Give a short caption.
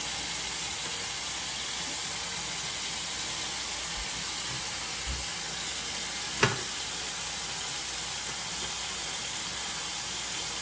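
Kitchen tap running a steady stream of water into a stainless steel sink.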